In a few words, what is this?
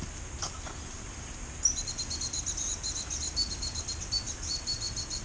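dog whistle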